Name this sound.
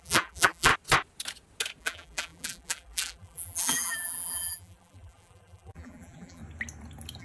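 knife chopping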